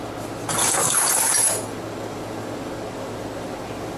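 A sudden burst of clattering and rustling, about one second long and starting under a second in, heard through the audio of a police body-worn camera during a foot pursuit, over a steady low room hum.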